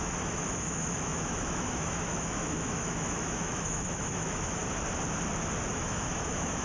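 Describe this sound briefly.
Single-engine propeller airplane in steady level flight, heard from a camera on the outside of its tail: a constant rush of wind over the microphone, with a steady engine and propeller drone beneath it.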